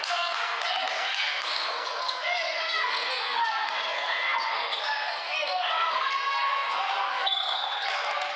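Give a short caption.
Basketball being dribbled and bounced on a hardwood sports-hall court, with many voices talking and calling in the background, echoing in the large hall.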